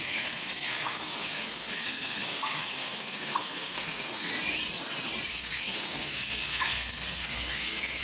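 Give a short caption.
An Asian barbet calling.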